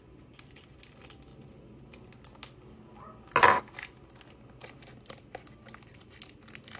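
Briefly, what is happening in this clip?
A trading card pack wrapper crinkling and being torn open.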